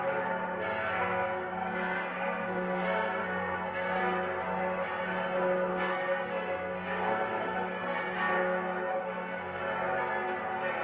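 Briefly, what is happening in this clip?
Eight church bells of St. Ottilien Archabbey ringing together in full peal, tuned to F♯, A, C♯, E, F♯, G♯, A and B. Their strikes overlap continuously in a dense, steady wash of tones.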